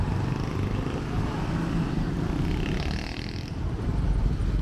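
Street traffic with vehicle engines running close by. An auto-rickshaw's small engine passes near about three and a half seconds in, and the low engine rumble grows louder.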